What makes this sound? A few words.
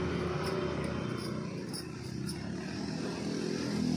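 vehicle engine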